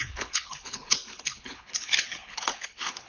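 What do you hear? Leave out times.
Close-up eating sounds: hot-and-sour noodles slurped and chewed.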